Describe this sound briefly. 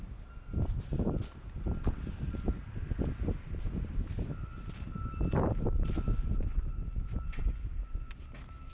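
Wind buffeting the microphone in gusts, with footsteps in snow.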